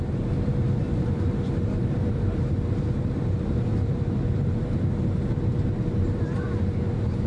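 Cabin noise of a Boeing 767-300ER heard from a seat over the wing as it lands: a steady low rumble and rush of air, with a thin steady whine that fades out near the end.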